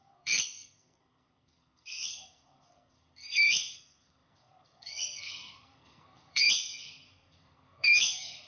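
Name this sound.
lovebird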